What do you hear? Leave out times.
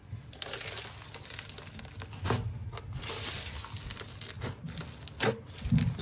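Hands squeezing and stretching foam-bead slime (floam).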